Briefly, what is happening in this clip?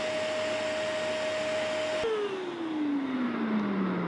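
Eureka Forbes Easy Clean Lite handheld vacuum cleaner running in blower mode, a steady motor whine with rushing air.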